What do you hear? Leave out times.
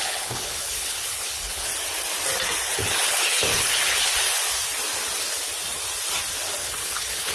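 Ground-beef smash burger patties sizzling steadily on a hot Blackstone flat-top griddle, with a few faint clicks.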